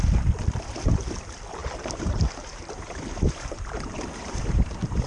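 Wind buffeting the microphone of a camera on a kayak on choppy water, a steady low rumble that swells in gusts, with a few sharp knocks.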